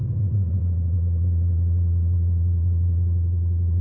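Dodge Challenger's Hemi V8 idling steadily just after start-up, a low, even rumble with no change in engine speed.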